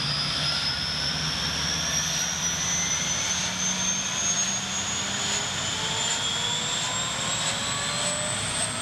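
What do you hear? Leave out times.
Kaman K-MAX helicopter's Honeywell T53 turboshaft engine spooling up during startup: a whine that climbs steadily in pitch throughout, over a low rumble, as the intermeshing rotors begin turning.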